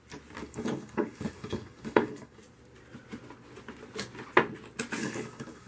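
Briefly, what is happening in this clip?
Cardboard box being handled, turned over and opened by hand on a tabletop: light scrapes and rustles of cardboard.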